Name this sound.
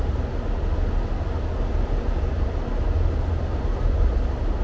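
train engine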